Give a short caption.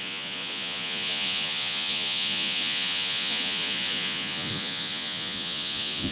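Panavia Tornado's twin RB199 turbofans at taxi power as the jet rolls slowly past: a steady high-pitched whine over a hissing rush, swelling gently now and then.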